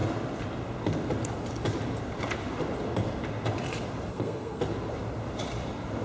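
Blitz draughts play: irregular sharp clicks and knocks, about one a second, as pieces are set down on the board and the game clock's buttons are pressed, over a steady low hum.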